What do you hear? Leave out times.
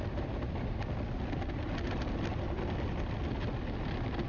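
Ice boat's steel runners skating over lake ice at speed: a steady, loud rumble and hiss.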